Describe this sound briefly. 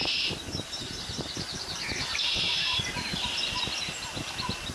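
Wild birds calling at a pond.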